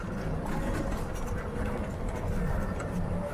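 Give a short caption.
A small open vehicle driving over cobblestones, its motor running with a faint steady whine under the road rumble, and the body rattling and knocking over the stones.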